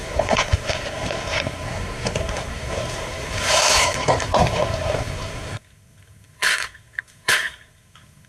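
Two sharp, short shots from a Polar Star HPA-powered airsoft DMR, under a second apart, against dead silence. Before them come faint knocks and clicks and a louder rustling burst about four seconds in.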